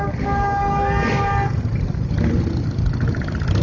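Motorcycle horn honking once for about a second and a half over the low rumble of several touring motorcycles riding in slowly, with a shorter buzzy beep about three seconds in.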